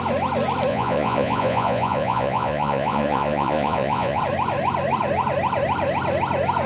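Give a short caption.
Emergency vehicle siren sounding continuously with a fast, even warble, over a steady low engine hum.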